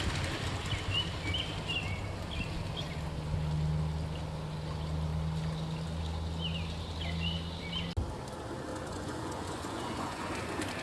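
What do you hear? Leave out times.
G-scale model train running on garden railway track, with a steady motor hum and the rumble of wheels on the rails. Birds chirp now and then.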